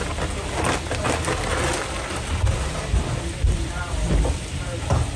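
Spam, mushrooms, peppers and onions frying in butter in a nonstick pan: a steady sizzling hiss with a few sharp crackles in the first second or so. Two dull thumps come in the middle.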